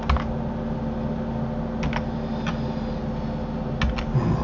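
A few scattered keystrokes on a computer keyboard, some in quick pairs, as Blender shortcuts are pressed, over a low steady hum.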